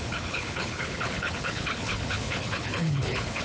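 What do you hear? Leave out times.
A dog panting quickly and steadily, faint.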